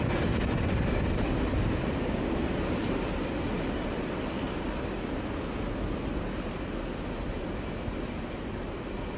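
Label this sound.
cricket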